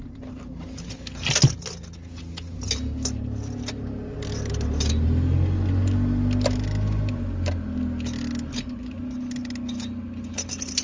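Metal hand tools clinking and rattling as a ratchet and oil filter tool are worked around an Iveco Daily's diesel engine bay, with irregular clicks and a sharp clank about one and a half seconds in, over a low rumble.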